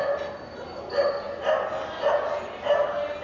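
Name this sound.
dog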